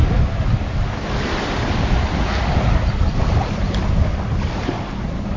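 Wind buffeting the microphone over the wash of small waves on a sandy beach, a steady noisy rumble.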